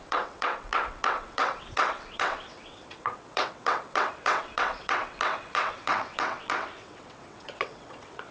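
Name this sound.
mallet and chisel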